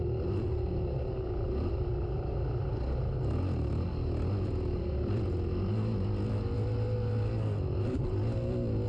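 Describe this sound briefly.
Motocross bike engine running hard.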